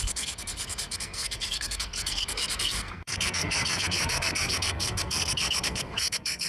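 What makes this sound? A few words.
spray can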